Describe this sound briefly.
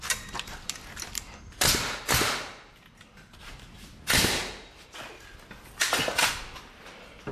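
Makita pneumatic framing nailer driving nails through wood blocking into studs: a string of sharp shots, several of them loud, amid many lighter knocks and taps of the lumber being pushed into place.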